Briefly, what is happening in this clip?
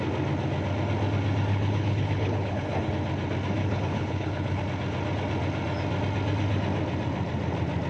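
Backhoe's diesel engine running steadily, heard from inside the cab, with a low drone that grows stronger in stretches as the machine works and swings.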